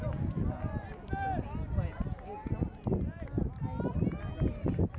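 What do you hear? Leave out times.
Indistinct voices calling and shouting across an outdoor soccer field, several overlapping throughout, over irregular low thumps.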